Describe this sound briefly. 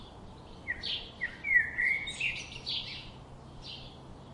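House sparrows chirping: a steady run of short, repeated chirps.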